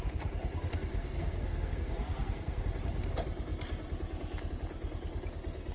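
Motorcycle engine running while riding along, a steady low pulsing rumble.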